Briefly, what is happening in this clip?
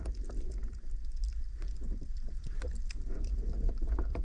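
Underwater sound recorded through a camera housing: a steady low rumble of water moving against the housing, with many scattered sharp clicks and crackles and occasional gurgling swells.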